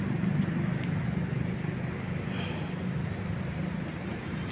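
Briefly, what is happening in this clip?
Steady low rumble of vehicle noise, with a few faint ticks over it.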